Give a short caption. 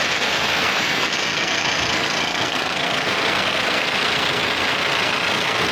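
Small inboard engine of a fiberglass flat boat running steadily under way, driving a long propeller shaft, mixed with the rush of water along the hull. Loud and constant throughout.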